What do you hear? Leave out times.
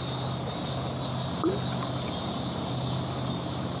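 Steady outdoor background.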